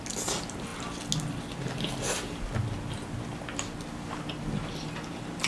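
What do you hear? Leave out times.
Two people chewing mouthfuls of rice and raw marinated crab wrapped in roasted seaweed.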